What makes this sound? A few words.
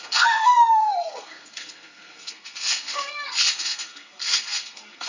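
trampoline springs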